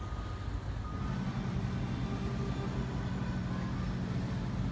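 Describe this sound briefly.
Steady low engine rumble.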